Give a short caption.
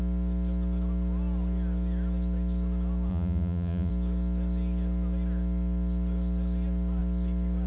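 Steady electrical mains hum with a stack of higher overtones, a recording-chain buzz on old broadcast tape.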